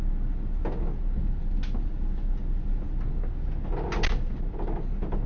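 Steady low rumble inside a diesel railcar as it slows to a stop. A couple of light clicks and a sharper clatter come about three and a half seconds in.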